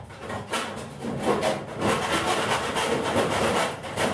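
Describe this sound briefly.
Small die grinder with a thin friction cut-off disc slicing through the sheet steel of a filing cabinet: a loud, steady abrasive grinding noise that drops briefly a few times, where the disc lifts off the cut.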